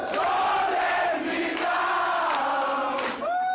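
Crowd at a live gig singing along loudly in long held notes, with a few sharp claps or drum hits through it.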